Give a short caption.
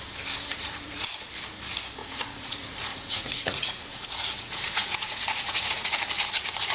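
Hand stirring and scraping of a thick geopolymer binder and mica filler paste with a small spatula in a plastic pot. It comes as a faint, continuous run of small scrapes and clicks.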